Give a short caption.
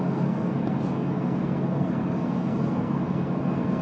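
Steady running hum inside a moving passenger vehicle.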